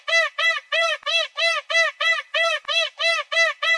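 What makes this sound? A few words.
bird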